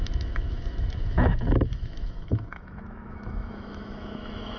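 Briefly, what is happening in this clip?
Underwater noise through a GoPro housing: water moving against the camera as a low rushing rumble, scattered with fine crackling clicks.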